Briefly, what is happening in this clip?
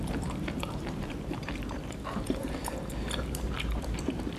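Close-up eating sounds of a person chewing spicy rabokki (ramyeon noodles, tteokbokki rice cakes and melted mozzarella), with many small wet mouth clicks, over a low steady hum.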